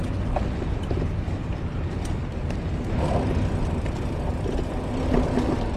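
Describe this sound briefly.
Mountain bike riding a dirt forest trail, heard from the rider's own camera: a steady low rumble of rolling tyres and riding noise.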